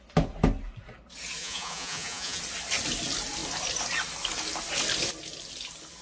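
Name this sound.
faucet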